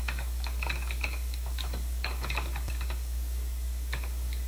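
Computer keyboard typing in short runs of keystrokes, over a steady low electrical hum.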